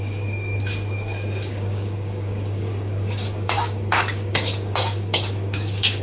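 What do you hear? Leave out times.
A metal spoon scraping and clinking against a metal wok as pasta is scooped out.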